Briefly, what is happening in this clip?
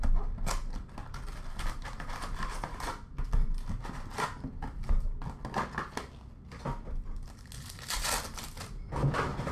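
Upper Deck hockey card retail box being opened and its foil card packs handled, with cardboard and foil wrappers crinkling and tearing.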